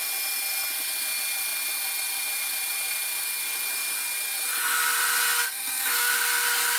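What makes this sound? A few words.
drill press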